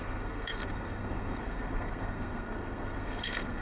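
Spoon stirring a thick mix of topping powder and milk in a stainless steel bowl: a faint wet scraping, with one sharp click of the spoon on the bowl less than a second in and a few quick clicks near the end.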